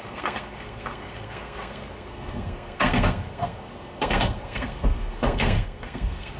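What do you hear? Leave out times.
Kitchen handling noise.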